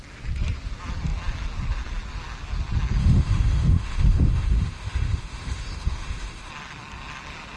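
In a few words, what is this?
insects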